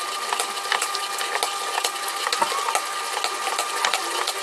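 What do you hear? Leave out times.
Soft, sticky yeast dough being kneaded by hand on a stone countertop while butter is worked into it.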